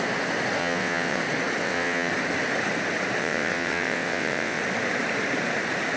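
Shallow creek water rushing steadily over stones and small riffles.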